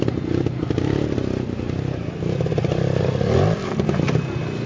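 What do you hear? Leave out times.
Trials motorcycle engine close by, revving up and down in short blips as the bike works over rocks.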